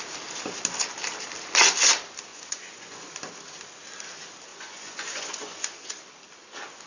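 Small kindling fire just catching, crackling and popping in sharp irregular clicks, with dry tinder rustling and crinkling as it is handled and pushed into the flames; a louder rustle comes about one and a half seconds in and again near the end.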